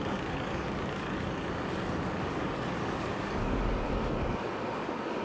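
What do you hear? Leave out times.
Blizzard wind blowing hard on the microphone, mixed with the sound of vehicles on a snow-covered road.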